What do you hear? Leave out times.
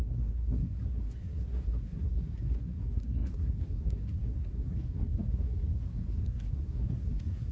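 Steady low rumble of a car driving slowly over a rough, broken road and gravel, heard from inside the cabin, with a few faint knocks and rattles.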